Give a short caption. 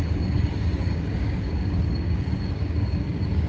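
Norfolk Southern freight train rumbling steadily as its cars roll up the grade, with a faint steady high whine running through it.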